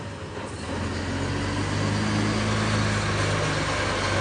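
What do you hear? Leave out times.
Heavy trucks driving past close by in turn: diesel engines running and big tyres rolling.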